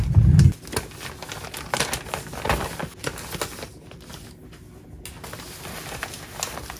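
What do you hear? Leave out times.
Plastic bread bags crinkling and rustling as bread slices are handled and packed.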